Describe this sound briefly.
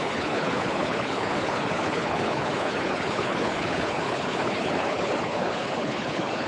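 Fast river rapids rushing loudly and steadily, an even wash of white water.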